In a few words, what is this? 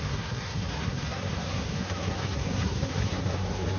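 combine harvester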